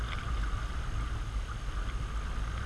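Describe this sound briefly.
Water rushing and splashing along the hull of a small sailboat under way, with a steady low wind rumble on the microphone.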